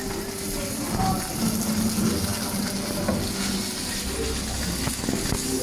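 Tuna sizzling in oil in a stainless steel frying pan, with a metal utensil clicking against the pan; a sharp metal clack near the end is the loudest sound.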